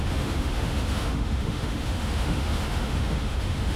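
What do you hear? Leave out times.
Heavy rain beating on a moving car's roof and windshield, heard from inside the cabin as a steady, dense hiss over a continuous low rumble of road and wind noise.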